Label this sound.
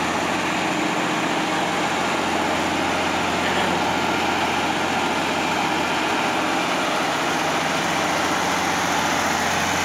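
truck engine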